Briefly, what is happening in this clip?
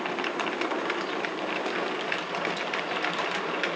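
A model train running along the track: a steady running noise with many light, irregular clicks of the wheels over the rail joints.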